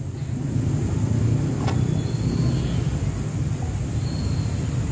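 Steady low rumble of background noise, with a faint click about one and a half seconds in.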